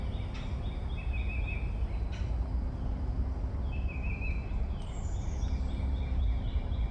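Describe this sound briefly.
Songbirds singing in the trees.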